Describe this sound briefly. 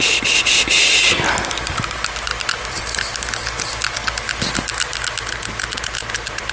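Tongue ring clicked against the teeth behind a surgical mask as ASMR mouth sounds.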